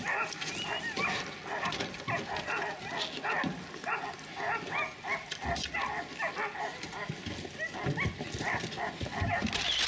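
A chorus of short animal calls, several a second and overlapping one another, going on without a break.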